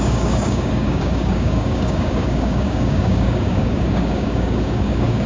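Seibu 4000 series train running at speed, heard from inside the passenger car: a steady low rumble of wheels on rails and running gear.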